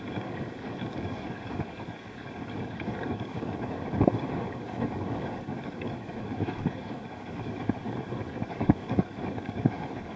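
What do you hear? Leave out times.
Ride noise of a bike on a rough road, picked up by a mounted action camera: a steady rush of wind and road noise with frequent short knocks and rattles as the bike goes over bumps.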